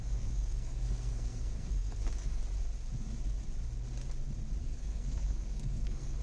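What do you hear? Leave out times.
Steady low rumble of a moving vehicle: engine hum and road noise while driving.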